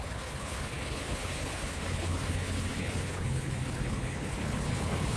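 Road traffic: a steady hiss of passing vehicles with a low engine rumble that swells about two seconds in and builds again near the end.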